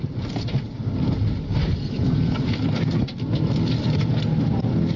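Police cruiser at speed in a pursuit, heard from inside the car: a steady engine drone with tyre and wind noise and scattered knocks.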